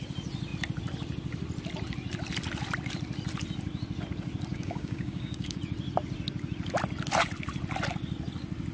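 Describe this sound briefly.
Water splashing around a floating plastic-bottle fish trap.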